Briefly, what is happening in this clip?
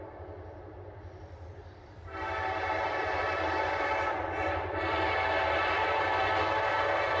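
Freight train's diesel locomotive air horn sounding.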